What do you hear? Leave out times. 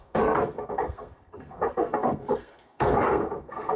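Box jumps onto a stack of concrete paving slabs.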